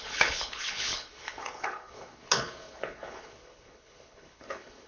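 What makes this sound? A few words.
bicycle pump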